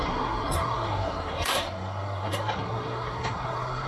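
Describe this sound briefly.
A motor engine running steadily, its pitch drifting slowly up and down.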